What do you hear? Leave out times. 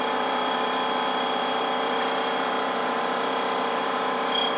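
A steady mechanical hum made of several fixed tones, unchanging throughout.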